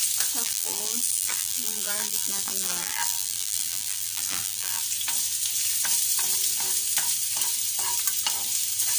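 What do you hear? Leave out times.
Sliced onions sizzling in oil in a frying pan, with a steady hiss, while a wooden spatula stirs them, scraping and tapping against the pan in many short clicks.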